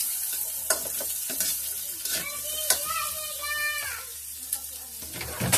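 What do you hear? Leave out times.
Onion, garlic and chicken sautéing in a metal wok, sizzling steadily while a metal spatula stirs them, scraping and clicking against the pan.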